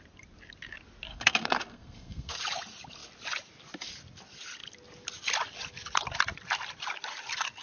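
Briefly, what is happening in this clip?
Shallow seawater sloshing and splashing in irregular bursts around rubber boots and metal tongs, with sharp knocks as shellfish are picked up and dropped into a plastic bucket.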